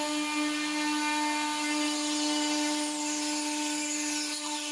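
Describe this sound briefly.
A CNC wood-cutting machine's router bits cutting through a thick solid wood board. The spindle gives a steady high whine over the noise of the cut.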